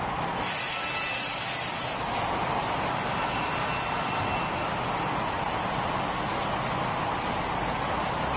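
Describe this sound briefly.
Automatic log cutting line running, its large circular saw and log conveyors making a steady machine noise.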